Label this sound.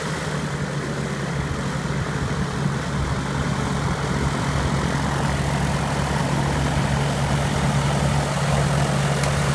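autogyro engine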